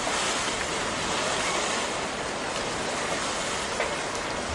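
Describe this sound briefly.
Steady rushing noise of tsunami floodwater.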